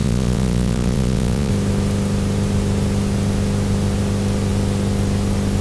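Steady hiss with a low hum under it, unchanging throughout: the background noise of the soundtrack recording, with no other sound.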